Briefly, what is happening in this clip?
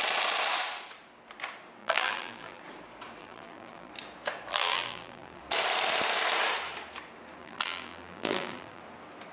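WE G39C gas blowback airsoft rifle firing.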